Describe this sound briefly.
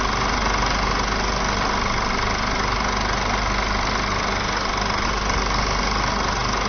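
Steady, unchanging hiss with a constant low hum and faint steady tones: the noise floor of a silent film's VHS transfer, with no sound of its own.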